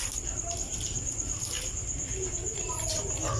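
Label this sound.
stick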